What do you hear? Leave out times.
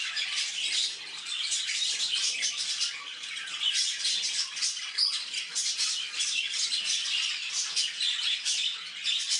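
Budgerigars chirping continuously, with many short calls overlapping.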